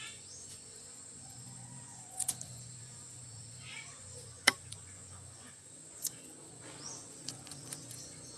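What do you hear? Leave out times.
Insects droning steadily at a high pitch in the background.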